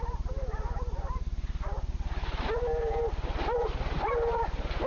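Dogs barking at a bayed wild hog: faint, scattered barking at first, then from about halfway in a string of loud repeated barks about every half second. A steady low hum runs underneath.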